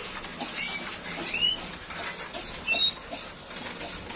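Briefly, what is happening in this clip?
Spanish Timbrado canaries in a flight cage giving short, scattered chirping calls.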